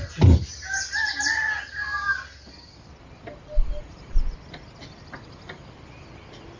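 A rooster crows once, a drawn-out call from about a second in to nearly three seconds in. Loud low thumps come at the start and about half a second in, with two more around four seconds in.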